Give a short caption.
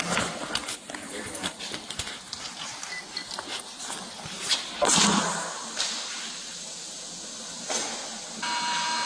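Body-worn camera handling noise: clicks and rustling against the microphone as the wearer walks.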